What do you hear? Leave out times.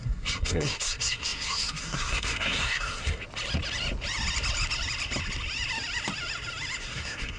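Baitcasting reel's drag slipping and buzzing as a hooked smallmouth bass runs and pulls line off the spool.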